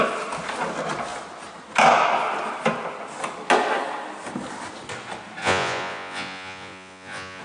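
A 22 mm spanner clacking and knocking against the roof antenna's nut and cable fitting under a VW Polo 6R's roof lining. There are about four loud sharp knocks and a few lighter ones, each ringing out briefly.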